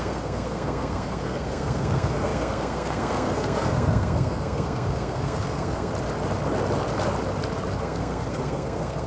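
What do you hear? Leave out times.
Steady outdoor wash of wind and water at the shoreline, with a faint steady hum of a distant boat engine underneath and a few light clicks.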